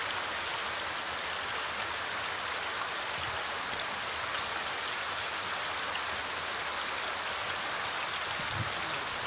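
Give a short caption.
Shallow river riffle running steadily, an even hiss of flowing water.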